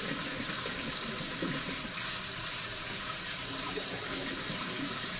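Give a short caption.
Dental suction and the water spray of an ultrasonic scaler during tartar removal.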